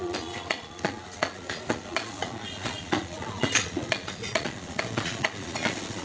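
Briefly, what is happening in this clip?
Butcher's knife chopping beef on a wooden log chopping block.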